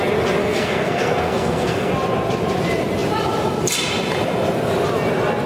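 Curling brooms scrubbing the ice ahead of a sliding curling stone, with the running noise of the stone and of a busy rink under it and voices in the background. A short sharp sound comes about three and a half seconds in.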